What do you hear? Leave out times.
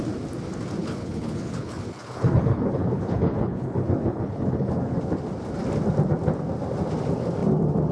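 Thunderstorm: thunder rumbling almost without a break over steady rain.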